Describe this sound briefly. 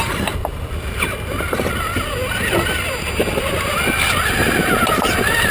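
Electric motor and drivetrain of a Traxxas Summit 4x4 RC truck whining as it crawls over boulders, the pitch rising and falling with the throttle. Scattered knocks of tyres and chassis on rock.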